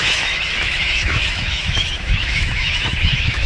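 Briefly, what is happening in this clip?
Many birds calling at once in a dense, steady chatter, over wind buffeting the microphone.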